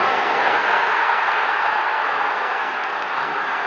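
Football stadium crowd cheering a goal: loud, massed cheering that swells as the ball goes into the net and holds steady.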